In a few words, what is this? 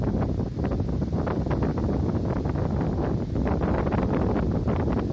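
wind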